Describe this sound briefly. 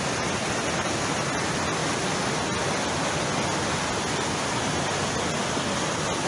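Floodwater rushing in a torrent.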